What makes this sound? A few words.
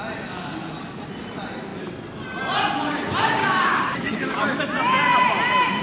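voices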